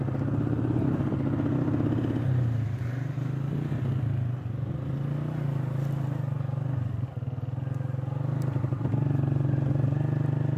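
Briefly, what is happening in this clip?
A motor vehicle's engine running steadily, a loud, even, low drone.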